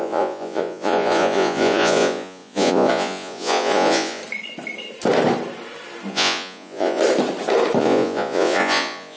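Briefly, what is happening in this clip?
Clattering, knocking and scraping of a computer UPS's plastic case and metal cover as it is handled and pulled open, in repeated bouts of clatter with short pauses between them.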